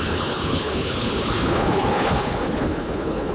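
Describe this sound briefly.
Twin-engine jet airliner on landing approach passing low overhead.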